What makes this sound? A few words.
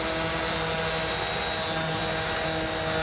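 orbital sander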